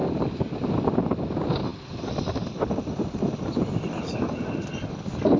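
Wind buffeting the microphone of a moving vehicle, with rumbling road and engine noise beneath, loud and constantly fluctuating.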